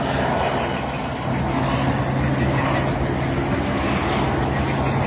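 Helicopter nearby, a steady low hum of its engine and rotor.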